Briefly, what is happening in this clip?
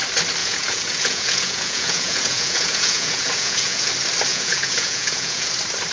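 Heavy downpour of rain and hail: a dense, steady hiss with scattered sharp ticks of hailstones striking.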